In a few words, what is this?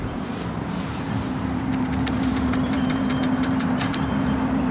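machine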